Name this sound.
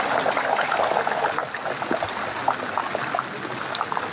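running water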